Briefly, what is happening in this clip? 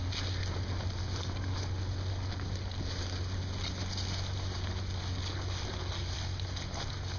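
Footsteps through grass and leaf litter, with irregular small crackles over a steady low rumble.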